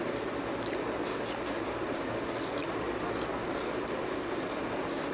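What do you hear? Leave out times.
Fingers mixing rice with fried greens by hand on a steel plate: soft wet squishes and small scattered clicks over a steady background hiss.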